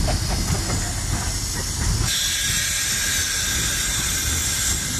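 Cab of Rio Grande K36 #484, a narrow-gauge 2-8-2 steam locomotive: a low rumble, then a little over two seconds in a loud, steady steam hiss starts suddenly and keeps on.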